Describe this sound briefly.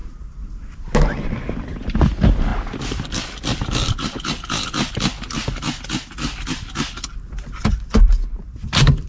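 Hands cleaning a car interior: a cloth wiping and rubbing on the seat and center console, with handling knocks and thumps.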